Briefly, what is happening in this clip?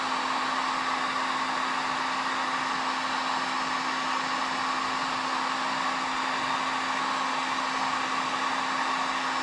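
Electric heat gun running, a steady rush of blown air with a low motor hum, used to shrink heat-shrink tubing onto a rod.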